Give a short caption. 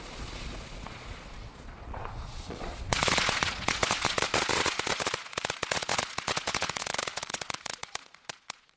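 A ground firework fountain spraying sparks.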